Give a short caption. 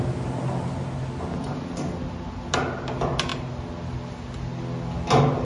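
Steel jerry can and its flexible pour spout being handled: a handful of sharp metallic clanks and knocks as the spout is fitted onto the can's mouth.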